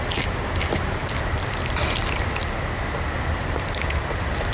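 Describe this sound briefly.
A metal spoon stirring and scooping rice and bean stew in a stainless-steel camping pan, with scattered light clicks of the spoon against the pan over a low steady background rumble.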